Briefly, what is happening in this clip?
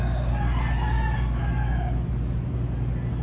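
A rooster crowing.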